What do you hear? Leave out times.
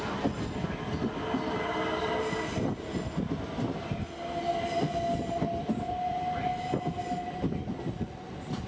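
Southern Class 377 Electrostar electric multiple unit passing close by on the platform road. Its traction motors whine in several tones that slowly rise in pitch as it gathers speed, over a steady rumble of wheels on rail.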